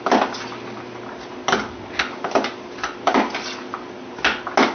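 A metal utensil clacking and scraping against a plastic container while diced tomatoes, onion and garlic are stirred together: about seven sharp, irregular clacks.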